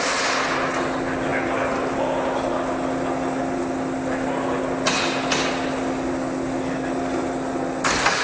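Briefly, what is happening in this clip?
Thermoforming machine running: a steady electrical hum broken by several short, sharp bursts of air hiss and knocks.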